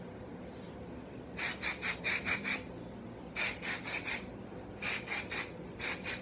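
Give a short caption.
Aerosol can of Aveda Air Control hairspray giving quick short hissing spurts, about five rapid clusters of three to six spurts each, as it is sprayed over the hair.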